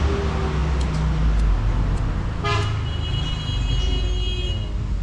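A steady low rumble of a road vehicle, with a short horn toot about two and a half seconds in, followed by a thin high tone lasting a couple of seconds.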